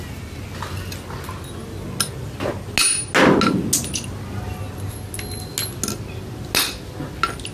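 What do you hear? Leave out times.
Leaf-spring steel machete blade chopping through steel nails laid on a steel post.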